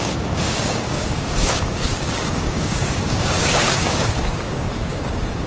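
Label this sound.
fabric rustling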